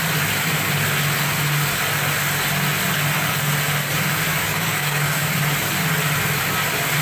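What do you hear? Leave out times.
Water tap running at full flow into a brimming bathroom tub, the stream gushing and splashing steadily with a low hum underneath.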